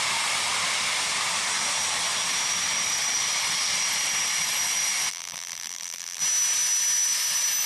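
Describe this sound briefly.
A steam locomotive's safety valve lifting and blowing off steam.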